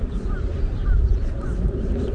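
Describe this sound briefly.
Outdoor ambience of small songbirds.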